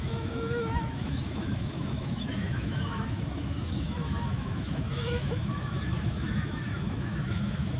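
A steady, high-pitched insect drone, with faint, short, wavering whistled calls scattered through it.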